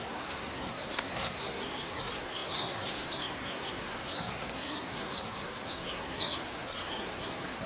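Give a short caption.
Small songbirds chirping.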